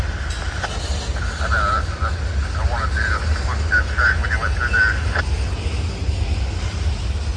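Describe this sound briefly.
Freight train's boxcars rolling past with a steady low rumble.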